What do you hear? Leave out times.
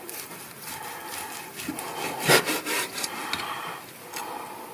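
A large kitchen knife sawing back and forth through a slow-cooked beef roast on a wooden cutting board, the blade scraping the board.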